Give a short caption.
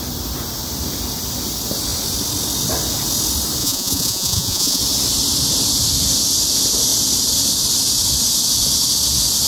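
Chorus of cicadas.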